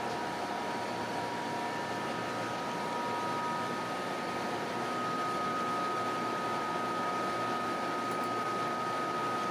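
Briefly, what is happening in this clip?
Steady hum and whine of beamline vacuum equipment and fans, with several steady pitched tones.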